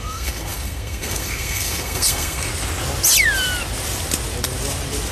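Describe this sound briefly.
Two short, high-pitched squeals from a baby long-tailed macaque, each sliding sharply down in pitch.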